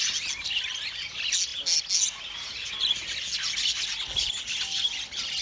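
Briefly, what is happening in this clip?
A crowd of caged budgerigars chattering and chirping together: a dense, unbroken twittering of many quick high calls overlapping.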